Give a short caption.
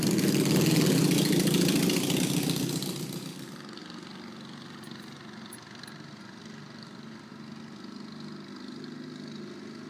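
Yamaha-engined stayer pacing motorcycle running close by, loud and steady.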